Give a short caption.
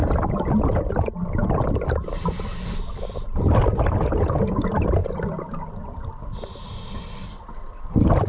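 A scuba diver breathing through a regulator.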